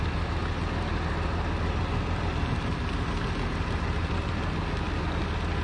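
Fishing boat's engine running steadily with a low, even hum, under a steady rushing noise.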